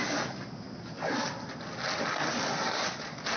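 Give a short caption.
Protective paper being peeled and torn off a basketball backboard, crinkling and ripping in irregular strokes, some louder than others.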